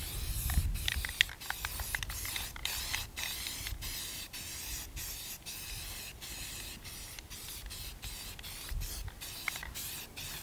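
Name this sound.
spray can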